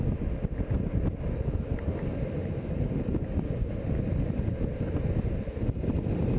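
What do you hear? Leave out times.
Longboard wheels rolling on asphalt with wind rushing over the microphone, growing steadily louder as the board gathers speed downhill in a tuck. A few brief clicks break through along the way.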